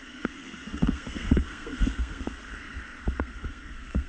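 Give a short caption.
Rushing whitewater around an inflatable kayak running a rapid.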